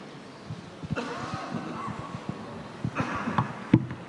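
Hushed, low voices of people praying together in a large hall, coming and going in two soft stretches, with scattered soft low knocks of people moving about.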